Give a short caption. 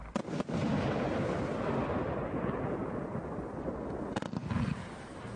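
Firework barrage cake firing without a break: a quick run of launch bangs with crackling bursts between them.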